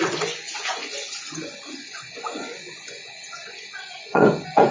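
Blended papaya-leaf and aloe-vera juice trickling and dripping through a small plastic strainer into a bowl, in soft irregular splashes. About four seconds in, three sharp knocks.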